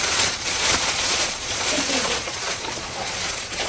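A plastic bag rustling and crinkling steadily as it is opened and rummaged through.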